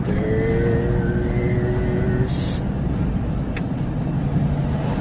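A car driving along, its engine and road noise heard from inside the cabin as a steady low hum.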